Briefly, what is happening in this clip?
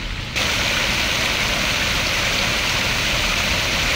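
Rock waterfall fountain.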